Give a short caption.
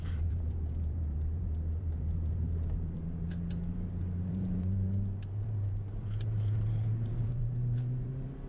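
Honda Civic Type R EP3's four-cylinder engine with an HKS exhaust, heard from inside the cabin.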